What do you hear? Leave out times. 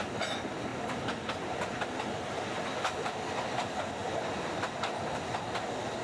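Alishan Forest Railway narrow-gauge train running, its wheels clacking over the rail joints over a steady rumble and rattle of the carriage.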